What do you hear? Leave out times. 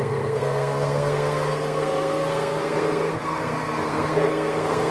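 Tojeiro Jaguar's Jaguar straight-six racing engine running hard under load, heard from inside the open cockpit, its note slowly climbing in pitch.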